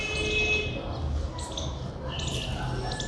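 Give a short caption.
Small birds chirping: short, high-pitched calls repeating irregularly over a low background rumble.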